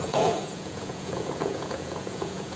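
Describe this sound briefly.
Screwdriver turning out the screws from a plastic blender base, with irregular clicks, scrapes and knocks as the plastic housing is handled and shifted.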